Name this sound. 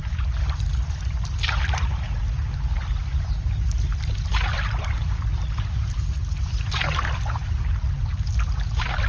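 water lapping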